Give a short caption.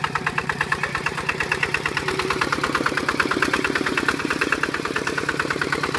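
Single-cylinder Kubota RT140 Plus diesel engine of a two-wheel walking tractor running steadily under load while pulling a plough through mud, with a fast, even chugging beat.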